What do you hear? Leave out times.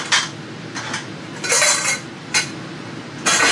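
Metal frying pans and a pot clattering and knocking as they are stacked into a kitchen cabinet, in several short bursts, over a steady low hum.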